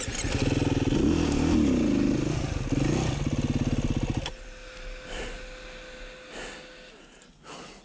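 Beta RR 500 four-stroke single-cylinder dirt bike engine revving up and down unevenly on the throttle, then cutting out abruptly about four seconds in as the bike stalls.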